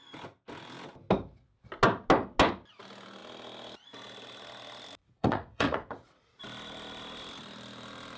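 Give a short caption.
Cordless impact driver driving deck screws through 2x4 wood blocking into wall studs, its motor whining in several runs. A few loud, sharp knocks stand out.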